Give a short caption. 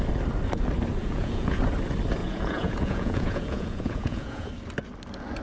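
Trail noise from a Trek Fuel EX 7 mountain bike ridden on dirt singletrack: Maxxis Minion tyres rolling over dirt and rocks, the bike rattling over bumps, and wind buffeting the camera microphone.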